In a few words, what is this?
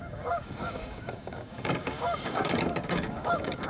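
goose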